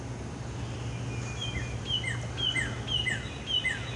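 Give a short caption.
Small birds chirping in a run of quick falling notes over a steady low hum.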